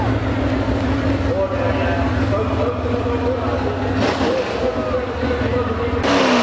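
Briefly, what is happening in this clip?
Gasser drag-race cars' engines revving hard, the pitch climbing and dropping again and again.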